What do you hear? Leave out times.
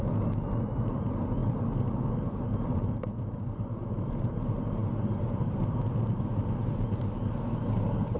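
Low rumble of wind and traffic noise on a moving camera.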